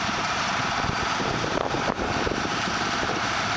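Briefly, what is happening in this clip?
Case 2090 tractor's six-cylinder diesel engine running steadily under load as it pulls a field cultivator through the soil, with wind buffeting the microphone in gusts.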